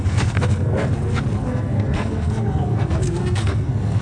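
Indistinct voices of people talking over a steady low rumble, with scattered short clicks and knocks.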